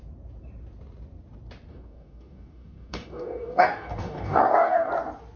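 Small dogs barking repeatedly, starting about three seconds in. It is alert barking, set off by a visitors' car pulling up.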